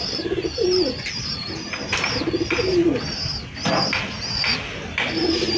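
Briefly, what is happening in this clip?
A flock of domestic pigeons cooing over and over in low warbling calls, with frequent short sharp taps and a thin high chirping in the background.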